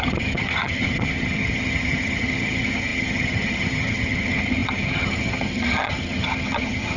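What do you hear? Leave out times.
Motorboat engine running under way.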